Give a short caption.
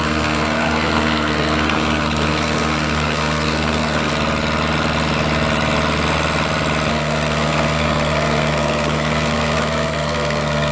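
Ford 961 Powermaster tractor's four-cylinder engine running steadily under heavy load while pulling a weight-transfer sled, its pitch holding even.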